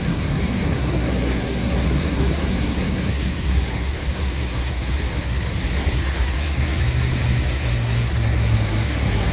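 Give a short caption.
Road traffic on wet pavement.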